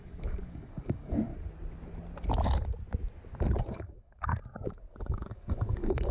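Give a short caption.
Water sloshing and gurgling around a camera dipped at and under the water's surface, with irregular splashes and muffled knocks.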